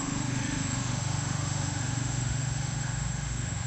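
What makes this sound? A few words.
vehicle engine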